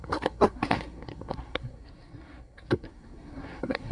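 Irregular small clicks and rustles of handling around a car's centre console, densest in the first two seconds, over a faint steady low hum in the cabin.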